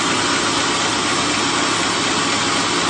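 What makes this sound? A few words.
hammer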